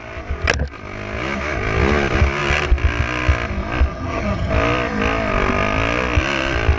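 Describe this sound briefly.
Honda 450R's single-cylinder four-stroke engine revving up and down under hard riding, heard from a camera mounted on the machine, with frequent knocks and rattles as it is ridden over rough, rocky ground.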